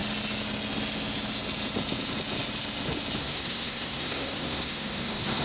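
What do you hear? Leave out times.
Submerged arc welding equipment running on a pipe joint.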